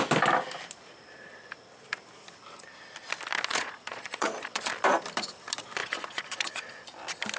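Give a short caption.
Scattered clicks, taps and knocks of a long steel pry tool poking among the plastic and metal parts of a car's engine bay.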